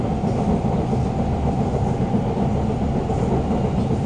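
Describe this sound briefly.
Siemens C651 metro train heard from inside a passenger car while running at speed: a continuous wheel-on-rail rumble with the traction motors' steady tones, which are loud in this car.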